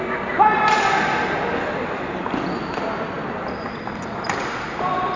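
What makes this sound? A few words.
sword fencing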